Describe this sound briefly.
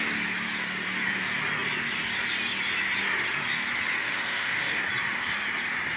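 Many birds chirping and calling at once, a dense continuous chorus with no single bird standing out.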